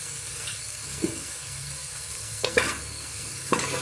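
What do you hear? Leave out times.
Kidney beans, potatoes, onions and green chillies sizzling in hot oil in a pressure cooker. A spatula scrapes and knocks against the pot in two spells of stirring.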